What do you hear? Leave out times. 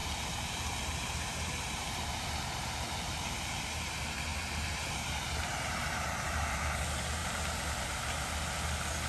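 Steady rushing hiss of water spraying and falling from a floating pond fountain, over a low steady rumble.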